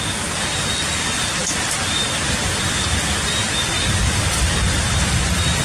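Heavy rain falling steadily on stone paving, an even hiss, with one sharp tap about one and a half seconds in and a low rumbling that sets in around four seconds.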